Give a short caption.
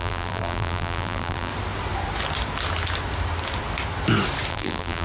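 Handling and movement noise: a few faint clicks and rustles.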